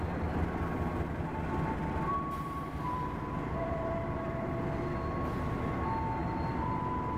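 Passenger train led by a GE CC206 diesel-electric locomotive rolling slowly past, with a steady rumble of engine and wheels on rail. Thin squealing tones come and go, shifting pitch every second or two, as the brakes are applied in a running brake test.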